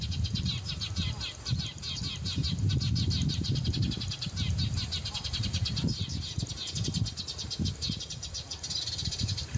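Small songbirds chirping rapidly and without a break, a lure call for trapping munias or sparrows, over a low, uneven rumble.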